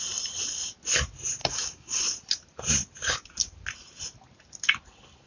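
A person chewing a mouthful of instant noodles: faint, short, irregular chewing sounds.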